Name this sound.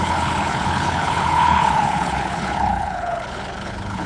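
tractor engine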